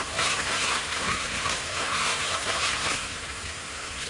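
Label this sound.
water splashing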